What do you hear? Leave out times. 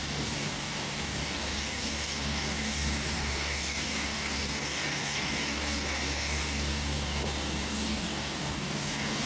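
Automatic hydraulic hinge assembly machine running: a steady low mechanical hum.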